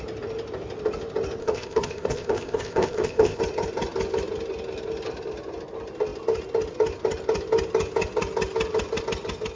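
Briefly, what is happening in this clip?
Tractor's diesel engine running under way, heard from the driver's seat: a steady drone with a regular pulsing beat.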